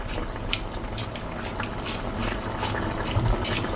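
Chicken risotto simmering in stock in a frying pan, the thick liquid bubbling with small irregular pops.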